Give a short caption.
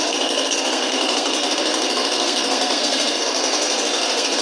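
Stihl MS 261 C-M chainsaw's two-stroke engine running steadily with the chain brake on, warming up from a cold start before its M-Tronic recalibration.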